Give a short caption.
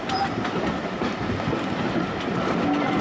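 Heritage steam train running, heard from a carriage window.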